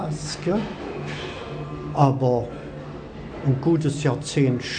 Produktion: Deutschlandradio Kultur/Norddeutscher Rundfunk 2009